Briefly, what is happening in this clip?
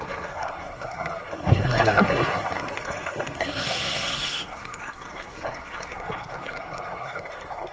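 Scuba diver breathing underwater through a regulator.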